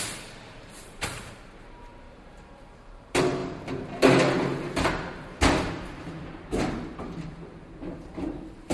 Main Post Office, Jindřišská
Sound of the automatic counting machine for coins being emptied by a clerc. Recorded at the Main Post Office in Jindřišská. Different coins, each with specific sound. The coins of 50 hellers dissapear next year
8 August